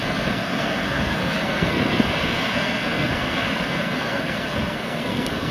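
ST44 (Soviet M62) diesel locomotive's two-stroke V12 engine droning steadily as it hauls a freight train away, with the rumble of the wagons on the rails and a few low knocks about one and a half seconds in and near the end.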